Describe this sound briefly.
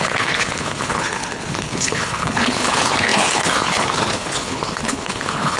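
Wooden spoon stirring beans and melted cheese in a steel pot on a small wood-burning stove: a soft, uneven scraping and rustling, with a few sharp clicks.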